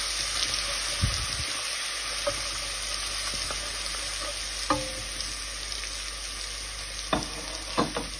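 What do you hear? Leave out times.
Garlic paste sizzling in hot oil in a stainless steel pot, stirred with a wooden spatula that knocks against the pot now and then.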